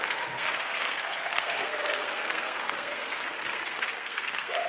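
Church congregation applauding, with a few voices calling out; the clapping tails off near the end.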